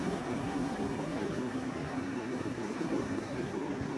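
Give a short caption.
Double-deck InterCity passenger train passing close by: a steady rumble of wheels on the rails with a low hum, the coaches going by one after another.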